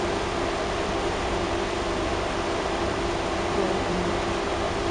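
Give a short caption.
Steady background hiss with a low, constant hum, unchanging throughout, with no distinct sounds standing out.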